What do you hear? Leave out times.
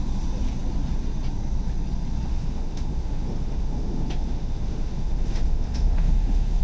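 Steady low rumble of a Boeing 787-9 airliner cabin on the ground, with engines and air systems running, heard from a window seat.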